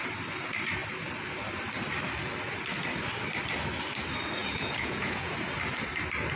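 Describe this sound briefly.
Fabric scissors snipping through cloth.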